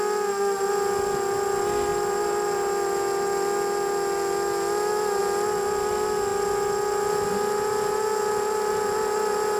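A GT 250 racing quadcopter's electric motors and propellers whining steadily in flight, heard from its onboard camera. The pitch wavers slightly as the throttle changes.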